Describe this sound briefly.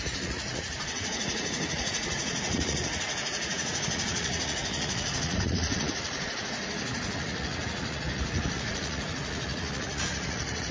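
A heavy diesel engine idling steadily, with a few louder knocks and thumps at irregular intervals.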